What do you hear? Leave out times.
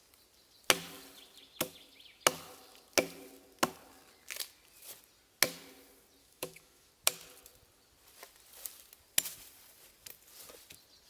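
Axe chopping into a log.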